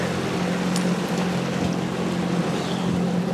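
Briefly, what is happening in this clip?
Outboard motor on an aluminium jon boat running at a steady speed as the boat cruises across the water, an even engine drone that holds one pitch throughout.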